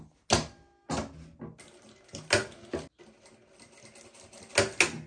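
Industrial straight-stitch sewing machine stitching in several short bursts, tacking down the ends of an elastic so it holds in place.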